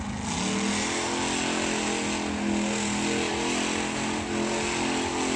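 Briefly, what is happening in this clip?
Monster truck's supercharged V8 revving hard as the truck spins donuts.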